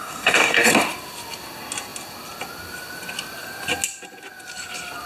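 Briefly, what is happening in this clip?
Clicks, taps and scraping of metal and plastic as a lawnmower's recoil starter parts are worked by hand in their housing.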